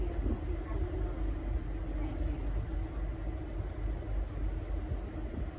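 V/Line N class diesel-electric locomotive's engine running with a steady low rumble as the train moves off slowly.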